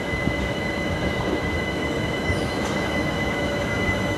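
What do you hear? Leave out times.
London Overground Class 378 electric train running slowly into the platform.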